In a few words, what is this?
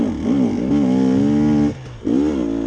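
motorcycle engine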